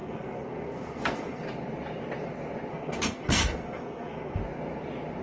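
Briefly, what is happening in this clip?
A room door being handled and shut.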